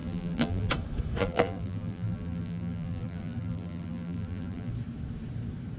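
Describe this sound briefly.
Ratchet and socket clinking against the front strut's bolt as they come off.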